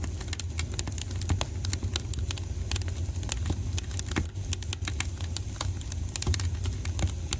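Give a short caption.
Wood fire burning in a fireplace: a steady low rumble with frequent, irregular crackles and pops.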